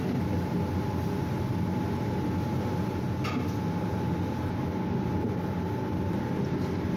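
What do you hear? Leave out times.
Steady low kitchen rumble with a thin, steady whine over it.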